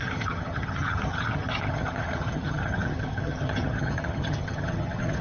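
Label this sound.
clicks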